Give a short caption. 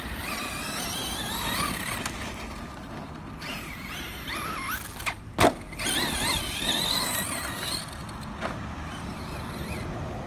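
Brushless electric motor of a Traxxas Slash 2WD RC monster truck whining, rising and falling in pitch as the truck accelerates and lets off over dirt jumps. It is punctuated by several sharp knocks of the truck landing.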